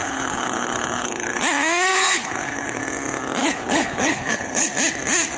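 HPI Savage X 4.6 nitro RC truck's small two-stroke glow engine idling, then revved once in a rising whine about two seconds in. In the second half it gives a string of about seven quick throttle blips.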